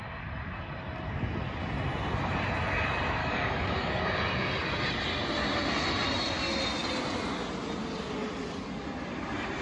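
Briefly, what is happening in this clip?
Pakistan International Airlines Boeing 777-300ER on approach passing low overhead, its two GE90-115B turbofans building to a loud rumble with a high whine. As it goes over, the engine tone slides down in pitch and the noise slowly fades away.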